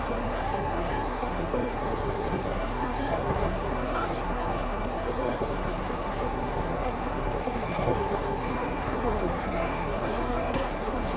Train station, Nova Gorica, Slovenia - The sounds on the train station
Waiting for the train to leave the station. But the train never leaves.
10 June 2017